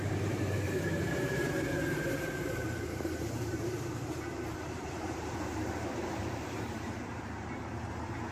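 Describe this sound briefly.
Caltrain push-pull passenger train passing, its EMD F40PH diesel locomotive pushing at the rear.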